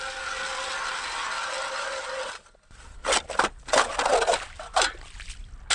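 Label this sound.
ice auger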